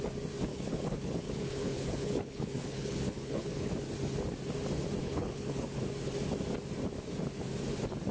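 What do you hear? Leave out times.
Speedboat engine running at a steady cruising pitch, with wind buffeting the microphone.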